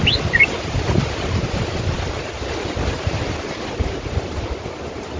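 Wind buffeting the microphone, rumbling at the start and settling into a steady rushing hiss that slowly fades. About half a second in, a bird gives two or three short, high chirps, one rising.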